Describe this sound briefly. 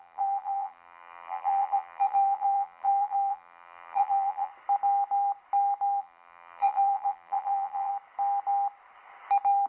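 Morse code station identification "RWM" from the Russian time-signal station on 9996 kHz shortwave, heard through a Degen DE1103 receiver.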